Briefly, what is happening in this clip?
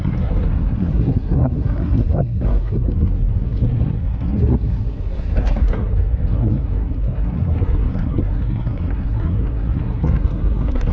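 Wind rumbling on the microphone of a camera carried on a moving mountain bike, with many short knocks and rattles from the bike.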